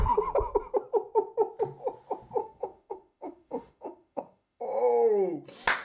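Man laughing heartily: a long run of short 'ha' pulses that slows and fades away, then one drawn-out vocal sound falling in pitch near the end. The laughter opens with a loud low thump.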